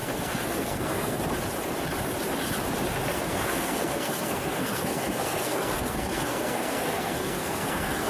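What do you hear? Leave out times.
Train hauled by steam locomotive 621 on the move: a steady loud rumble of running gear and wheels on rail.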